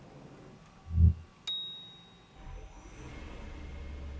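A heavy thump about a second in, then a sharp click with a brief high ring. From about halfway, the DN Solutions Puma TT2100 CNC lathe's spindle starts up with a low hum that builds as it spins up the brass bar for the first cut.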